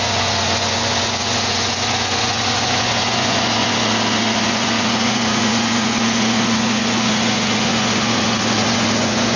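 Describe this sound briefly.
Heavy off-highway logging truck's diesel engine running steadily as the overloaded truck crawls along a gravel logging road, a low, even hum.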